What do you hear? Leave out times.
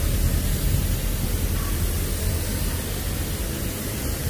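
Steady street ambience.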